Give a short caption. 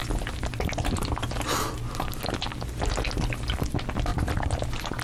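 Water-filled fabric ice bag squeezed and kneaded close to the microphone, giving soft, irregular bubbling and crackling.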